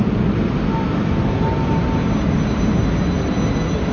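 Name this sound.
train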